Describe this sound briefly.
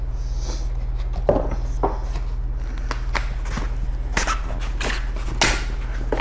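Foam packing and a cardboard box being handled: scattered rustles and short knocks.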